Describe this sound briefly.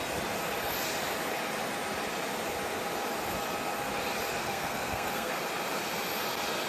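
Jet airliner engines running at low taxi power: a steady rushing hiss with faint, steady whining tones over it.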